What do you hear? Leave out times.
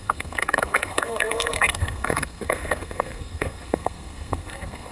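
Muffled sound picked up through a GoPro's waterproof housing as it is moved through pond water on a pole: a low steady rumble with scattered knocks and clicks.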